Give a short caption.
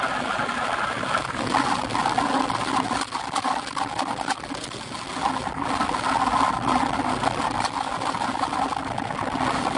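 Steady rush of riding noise from a bike-mounted camera moving with a group of road cyclists on a wet road: wind over the microphone and tyres on wet tarmac.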